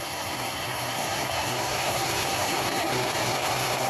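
Large pulse motor running, its drum rotor spinning on full ceramic bearings: a steady low hum under a whirring that grows gradually louder as the low-torque rotor picks up speed.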